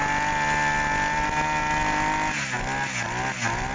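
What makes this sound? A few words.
brush cutter engine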